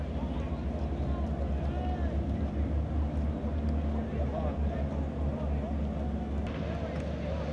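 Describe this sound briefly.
Outboard motors running on boats on a river: a steady low hum, with people talking in the background.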